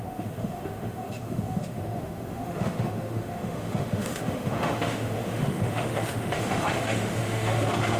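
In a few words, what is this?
electric train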